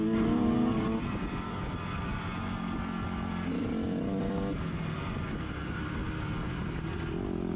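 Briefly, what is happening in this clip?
Dirt bike engine being ridden hard, its revs climbing and dropping again and again as the throttle opens and shuts.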